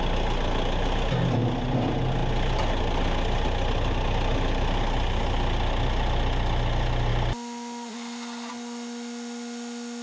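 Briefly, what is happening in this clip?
Kioti RX7320 utility tractor's diesel engine running as the tractor drives, heard from the operator's seat.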